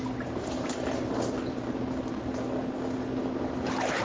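Cold-plunge tub water sloshing and dripping quietly while a person holds their head under, then a louder splash and rush of water streaming off as they surface about four seconds in. A steady low hum runs underneath.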